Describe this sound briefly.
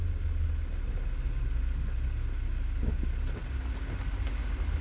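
Vehicle engine running while driving a rough trail: a steady low rumble whose pitch shifts now and then with the throttle.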